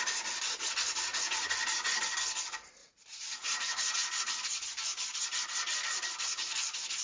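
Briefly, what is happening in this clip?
Handheld rotary tool with a sanding drum grinding and polishing a forged steel rebar slingshot fork; its high motor whine dips in pitch and recovers again and again as the drum is pressed onto the metal.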